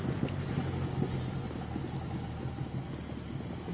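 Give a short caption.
Off-road 4x4 truck engine running at low speed, slowly fading as the vehicle moves off.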